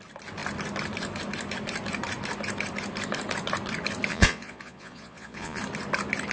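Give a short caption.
Metal spoon beating raw eggs in a ceramic bowl.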